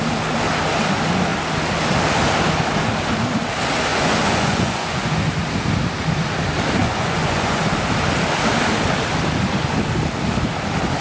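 Wind buffeting the microphone over surf, with the faint steady drone of a jet ski's engine running underneath as the craft heads away.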